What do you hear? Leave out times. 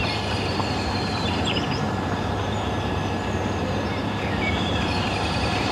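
BR Standard Class 5 4-6-0 steam locomotive No. 73082 'Camelot' and its train approaching along the line.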